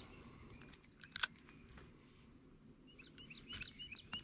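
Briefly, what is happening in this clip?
Small songbirds chirping in short bursts of quick repeated notes, several times over, above a steady low background rumble.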